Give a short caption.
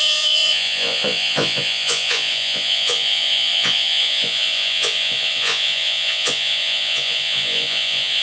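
The sound module of a Carson RC Linde H40D forklift model, heard through its small speaker.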